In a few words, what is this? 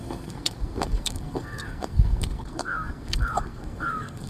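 crow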